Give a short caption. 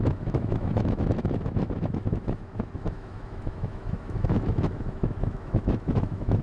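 Road and engine rumble of a moving vehicle with wind buffeting the microphone.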